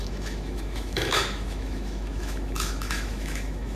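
Spiky king crab leg shell being cracked open while eating, with one sharp crack about a second in and a few smaller cracks and clicks later.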